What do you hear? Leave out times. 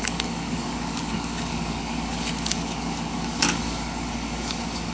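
Light clicks and rustles of a trading card in a plastic sleeve being handled close to the microphone, over a steady low hum.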